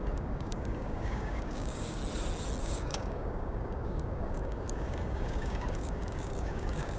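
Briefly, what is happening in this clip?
Wind buffeting the camera microphone: a steady low rumble that swells and eases unevenly, with a few sharp clicks here and there.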